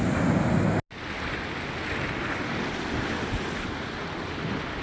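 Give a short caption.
Sea waves washing against a rocky shore, with wind buffeting the microphone.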